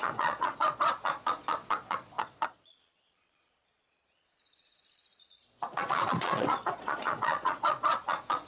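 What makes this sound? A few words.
chicken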